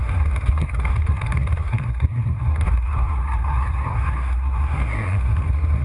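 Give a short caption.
Race car lapping a track at speed, heard from low on the front splitter: a heavy wind and road rumble on the microphone, with the engine note rising and falling over and over as the car accelerates and slows.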